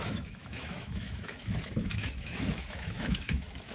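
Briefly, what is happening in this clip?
White Swiss Shepherd puppies and adult dogs playing on wooden decking: paws and claws clicking and scuffling on the boards.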